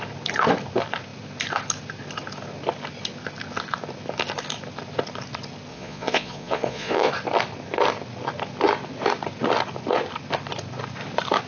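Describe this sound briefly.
Close-miked eating of rice and green chicken curry by hand.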